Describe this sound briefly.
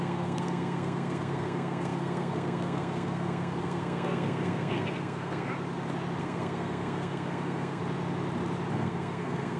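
Fire truck engine running steadily with a constant low hum.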